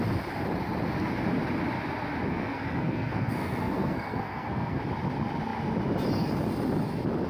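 Class 315 electric multiple unit running along the platform: a steady rumble of wheels on rail, with a short hiss twice, around three and a half and five and a half seconds in.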